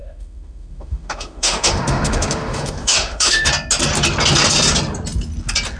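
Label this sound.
door chain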